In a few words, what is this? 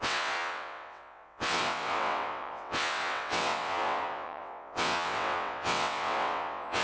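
gunshot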